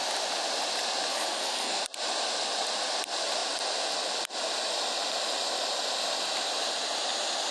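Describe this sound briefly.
Floodwater rushing across a flooded road and through paddocks.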